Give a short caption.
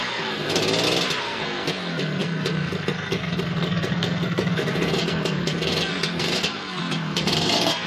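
Vespa P200 single-cylinder two-stroke engine with a Stage 4 J&G tune, on its first run.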